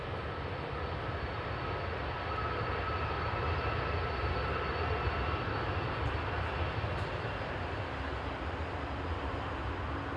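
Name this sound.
jet engine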